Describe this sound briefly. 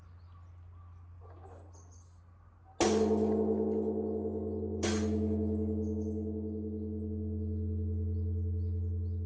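Large Japanese temple bell (bonshō), rung as the morning bell by a swung wooden log. Its deep hum fades with a slow pulsing waver.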